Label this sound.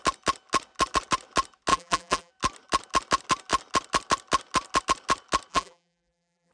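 paintball marker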